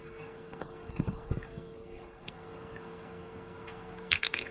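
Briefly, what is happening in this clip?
Small metal lock parts being handled.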